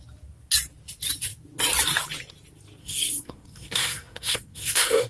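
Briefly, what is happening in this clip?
Metal spoon scraping and knocking against a blackened wok as a thick chicken curry is stirred, in short irregular scrapes.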